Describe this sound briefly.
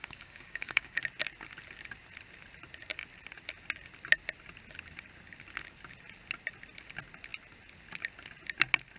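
Heavy rain pattering, with drops striking close to the microphone in many sharp, irregular ticks over a steady hiss.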